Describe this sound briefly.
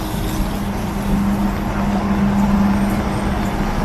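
City street traffic on rain-wet roads: cars and trucks passing with a steady engine hum and tyre noise.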